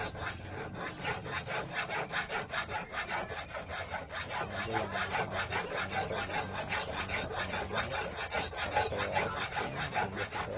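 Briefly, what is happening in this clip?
Small hand file scraping back and forth over the tip of a clamped wire in quick, steady strokes, filing the point of an eel fishing hook.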